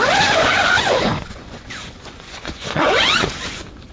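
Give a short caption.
Two drawn-out scraping strokes, something pulled or drawn with friction.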